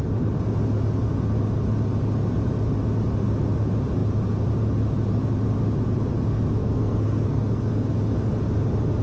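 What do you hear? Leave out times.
Steady cabin noise of a CRJ-700 jet in flight: a constant low drone from its rear-mounted turbofan engines over an even rush of airflow, unchanging throughout.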